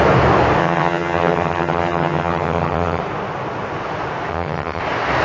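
Sea waves rushing, a steady wash that eases in the middle and swells again near the end.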